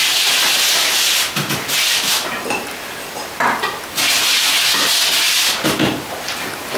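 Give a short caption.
A hand sweeping flour over a cloth spread on a table, preparing it for stretching strudel dough: several stretches of soft brushing.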